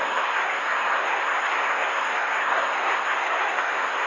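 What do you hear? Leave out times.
Mountain stream rushing over boulders and a small cascade: a steady, unbroken rush of water.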